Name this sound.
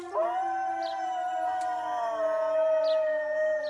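dog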